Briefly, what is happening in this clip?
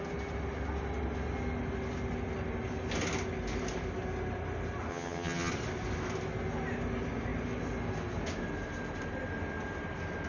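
Inside a Scania Citywide CNG city bus under way: its natural-gas engine and ZF Ecolife automatic drivetrain run steadily with a held whine over road rumble.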